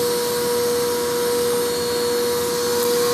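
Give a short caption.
Bissell PowerForce Compact vacuum cleaner switched on, its motor spinning up into a steady whine as the hose sucks at a pile of dirt.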